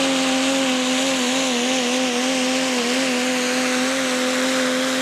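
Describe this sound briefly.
Turbocharged Pro Stock diesel pickup engine at full throttle pulling a weight-transfer sled.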